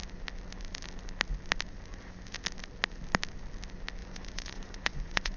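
Crackling static: irregular sharp clicks, about two or three a second, over a faint hiss and a steady low hum.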